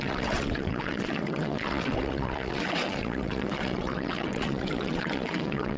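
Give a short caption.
Sea water splashing and lapping against the bow of a Fenn Bluefin-S surfski as it is paddled through light chop, with wind on the microphone.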